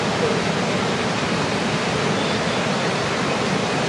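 Ocean surf breaking, a steady even wash of noise with no single wave standing out.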